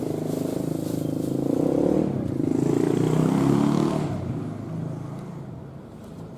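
A motor vehicle passing by: its engine grows louder to a peak about two and a half to three and a half seconds in, then fades away.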